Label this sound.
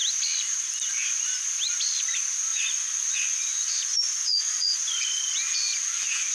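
sparrow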